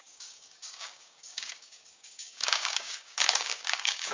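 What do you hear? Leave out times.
A crusty filled bread loaf being torn apart by hand, its crust crackling and the kraft paper wrapper around it rustling.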